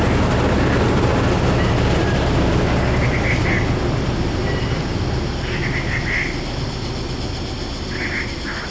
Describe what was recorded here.
Bird sounds, Cicadas cry, In the woods, Zoom H2n MS+XY